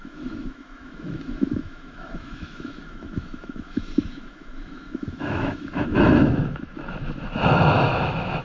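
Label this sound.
wind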